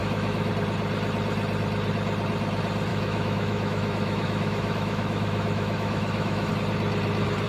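A boat's engine running steadily, heard from on board as a constant low hum.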